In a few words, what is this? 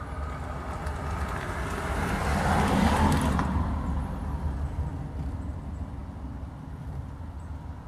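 car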